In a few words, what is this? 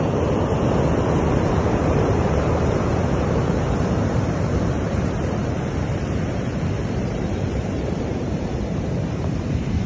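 ocean surf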